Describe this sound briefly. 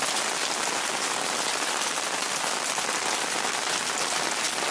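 Rain falling and dripping onto hard surfaces: a steady hiss dotted with many single drop hits.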